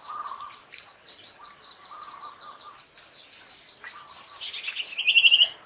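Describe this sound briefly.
Birds chirping and calling over and over.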